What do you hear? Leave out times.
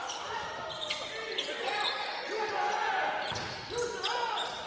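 Live basketball game in a gym: players' and onlookers' voices, shouting and talking over one another, mixed with the ball bouncing on the hardwood floor, all echoing in the large hall.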